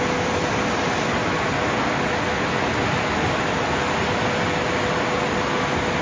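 Steady industrial noise of a steel plant's machinery, an even rushing hum with a faint steady whine.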